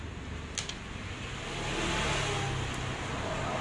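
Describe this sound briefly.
A few sharp light clicks of steel tweezers on small watch-movement parts, over a steady low background rumble that swells and fades several times.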